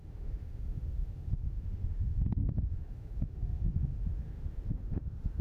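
Wind buffeting an outdoor microphone: a steady, uneven low rumble, with a few faint clicks about halfway through.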